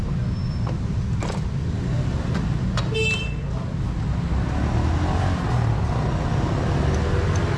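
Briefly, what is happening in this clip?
Steady rumble of road traffic and motorbike engines going by.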